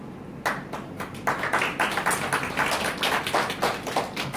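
Audience applauding. A few scattered claps start about half a second in, build into dense clapping, and thin out again near the end.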